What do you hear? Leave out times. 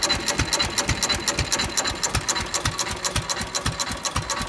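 Fairbanks-Morse Model Z 1½ hp single-cylinder hit-and-miss stationary engine running, a steady, rapid, even run of mechanical knocks.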